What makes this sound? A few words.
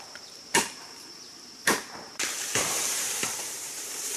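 bamboo chopping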